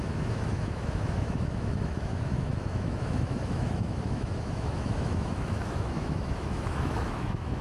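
Wind buffeting the microphone: a steady, gusty low rumble with no distinct tones.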